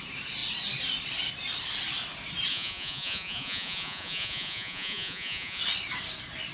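Many small caged birds chirping at once, a steady high-pitched chorus with no single call standing out.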